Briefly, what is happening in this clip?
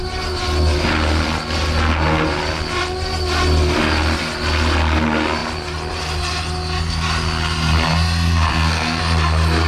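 Oxy5 electric RC helicopter flying aerobatics.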